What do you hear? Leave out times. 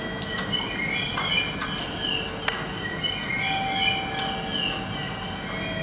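Birds chirping and twittering in quick, high, repeated calls over a steady background hum.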